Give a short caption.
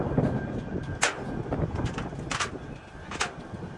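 A heavy cast-iron truck brake drum casting tipped over and rolled across gritty, sandy ground: a rumbling scrape broken by several sharp metallic clanks.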